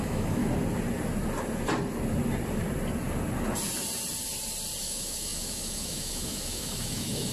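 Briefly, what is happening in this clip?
Volvo heavy truck's engine running as it moves a low-loader trailer slowly.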